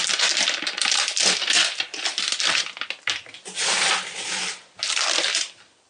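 Thin plastic food packet crinkling and rustling in the hands, in a run of quick crackles, with a short pause near the end.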